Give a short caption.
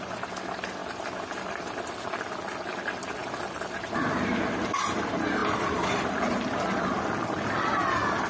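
Chicken stew in tomato sauce simmering and bubbling in an uncovered wok, left open so the sauce reduces and thickens.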